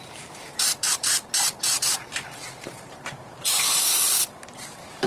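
Aerosol carburetor cleaner sprayed onto an SU carburetor: a quick run of short hissing spurts, then one longer blast of nearly a second.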